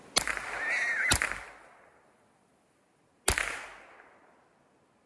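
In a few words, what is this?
gunshot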